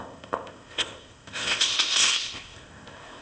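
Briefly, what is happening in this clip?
MIG welder tack-welding a sheet-steel patch panel into a vehicle floor.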